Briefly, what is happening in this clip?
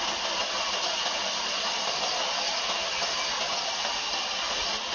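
Large log band saw cutting through a log lengthwise, giving a steady hissing saw noise.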